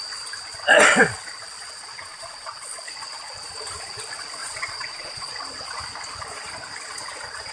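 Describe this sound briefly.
Water trickling steadily over rocks.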